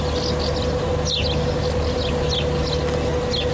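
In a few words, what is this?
bird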